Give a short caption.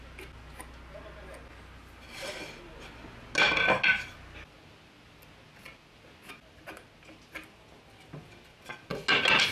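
Band saw running and cutting small blocks from an ash strip.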